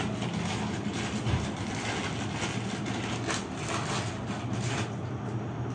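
Plastic snack packets crinkling and rustling in irregular crackles as they are handled.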